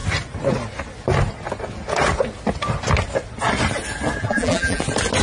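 Irregular knocks, clatters and scrapes of framed award plaques being handled and stepped on on a concrete floor.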